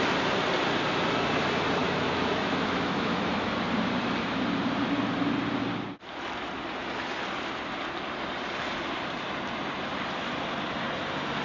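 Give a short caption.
Volvo Penta D3-190 diesel stern-drive motorboat running past at speed, its engine hum swelling and fading under a steady loud rush of water and wind noise.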